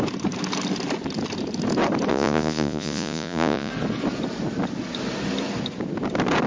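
Wind buffeting the microphone over the tyre noise of an electric scooter riding on wet cobblestones, with a constant irregular rattle and bumping from the stones.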